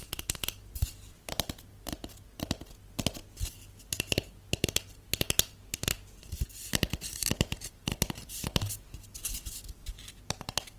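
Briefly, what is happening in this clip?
Fast fingernail tapping on a hollow cardboard tube.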